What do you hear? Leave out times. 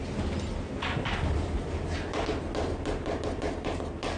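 Chalk tapping and scratching on a blackboard as words are written.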